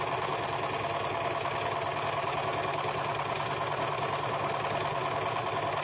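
Electric household sewing machine running steadily at speed, the needle stitching a long seam in a mesh curtain with a fast, even rattle.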